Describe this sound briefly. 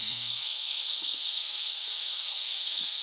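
Steady, high-pitched drone of an insect chorus, unbroken throughout, with a few brief low murmurs of men's voices underneath.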